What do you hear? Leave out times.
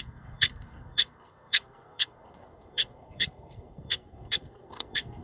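Black-tailed prairie dog giving its barking alarm call.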